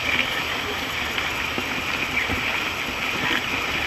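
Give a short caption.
Mountain bike rolling over a rough dirt trail, heard from a camera mounted on the bike.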